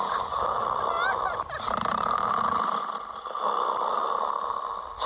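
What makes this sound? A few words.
snoring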